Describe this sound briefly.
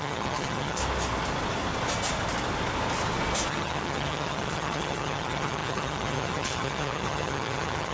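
DAF XF semi-truck's diesel engine running as the truck creeps forward, the engine surging now and then. Several short air-brake hisses sound over it.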